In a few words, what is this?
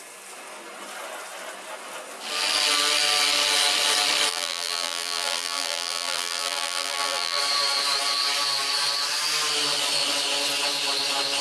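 angle grinder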